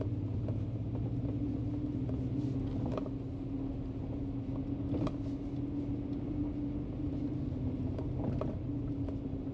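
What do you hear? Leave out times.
Vehicle engine running at a steady pace over a rough trail, a low even hum broken by scattered knocks and rattles.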